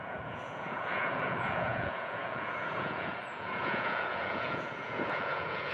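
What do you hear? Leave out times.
Airbus A320 jet airliner landing: its engine rumble and whine build as it comes in low and passes, with whining tones falling in pitch as it moves away.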